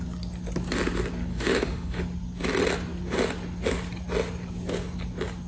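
A person chewing a mouthful of crunchy puffed curl snacks, each bite giving a short crunch, about two or three a second.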